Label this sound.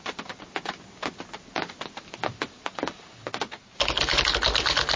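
typewriter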